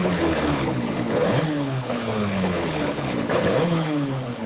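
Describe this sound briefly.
Racing hydroplane's engine running on the pontoon and revved again and again.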